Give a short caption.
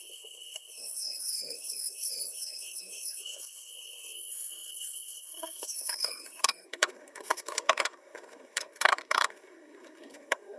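Table saw with a drill-driven turning rig running steadily while a square board is spun against the blade and cut round.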